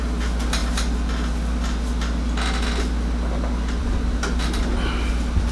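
Light, irregular clicks and ticks from hands working over a knee and leg during a massage, over a steady low hum.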